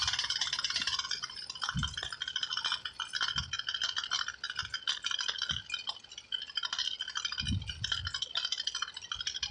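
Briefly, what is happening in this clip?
Motorized bicycle's small kit engine running with a fast, buzzing rattle as the bike is ridden, with low gusts of wind noise now and then.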